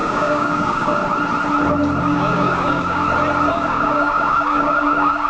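Storm wind howling and whistling through the gaps of glass entrance doors, a wavering high whistle over a lower tone that keeps cutting out and coming back with the gusts.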